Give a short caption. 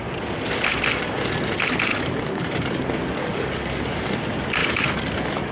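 Press camera shutters firing in short rapid bursts, four quick clusters of clicks over a steady outdoor background hiss.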